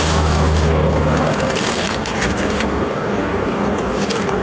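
Blue painter's tape being peeled off a freshly spray-painted truck body panel: a tearing rush at the start, then crackling and crinkling as the tape is pulled away and bunched in the hand.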